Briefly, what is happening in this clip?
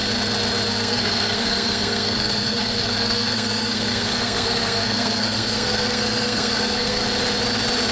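DJI F450 quadcopter's brushless motors (DJI E300, 920 kV) and propellers running in steady flight, heard close up through the onboard action camera. A loud, steady hum with a high whine that wavers slightly in pitch.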